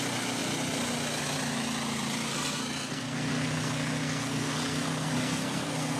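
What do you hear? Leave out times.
Diesel engine of an Iveco pulling truck at full throttle, dragging a weight sled and running loud and steady at high revs.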